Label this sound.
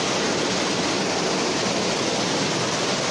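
waterfall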